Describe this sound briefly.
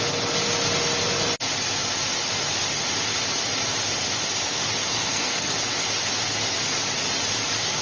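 Steady, dense machine noise of a running plastic recycling and pelletizing line, its motors and centrifugal blowers going together.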